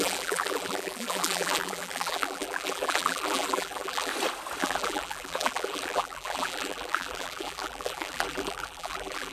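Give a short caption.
People wading through knee-deep floodwater.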